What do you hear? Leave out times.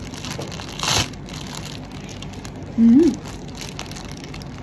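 Thin clear plastic bag crinkling and rustling as it is handled.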